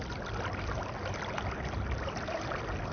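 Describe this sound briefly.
River water running steadily, with splashing as a hooked trout thrashes at the surface and is scooped into a landing net.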